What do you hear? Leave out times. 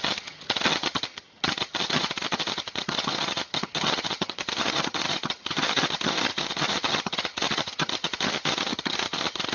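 Pyro Jinja Jinja Strike 100-shot fireworks cake firing in rapid succession, a dense stream of shots and crackling breaks with a few brief gaps.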